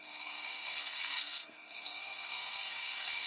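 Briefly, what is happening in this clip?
Woodturning gouge cutting the inside of a dry spalted maple bowl on a spinning lathe.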